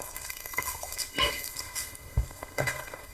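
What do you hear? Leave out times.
Two people chewing and biting into chicken and spicy instant noodles.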